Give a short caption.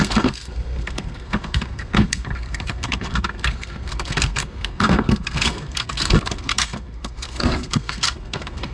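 Cordless drill backing screws out of a Keurig coffee maker's plastic housing.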